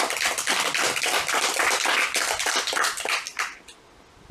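A small audience of children clapping hands in applause, which dies away about three and a half seconds in.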